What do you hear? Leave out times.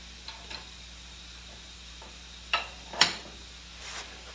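Scattered metal clinks and rattles of a lifting chain, hook and clamp on a shop engine hoist being repositioned by hand.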